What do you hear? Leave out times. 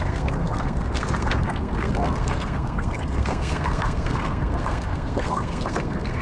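Water splashing and trickling around a paddleboard on a river, many small irregular splashes over a steady low rumble.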